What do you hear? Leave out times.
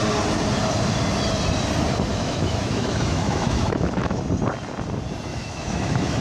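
CSX intermodal freight train of trailer and double-stack container cars passing close by: steel wheels rolling along the rails, loud and steady.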